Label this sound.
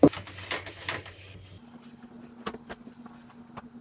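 handling noise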